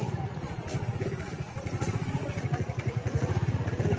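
Motorcycle engine running close by with a fast, even putter, amid crowd voices.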